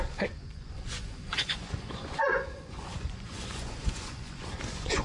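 A Great Pyrenees livestock guardian dog barking in short single barks, the loudest about halfway through and a fainter one near the end.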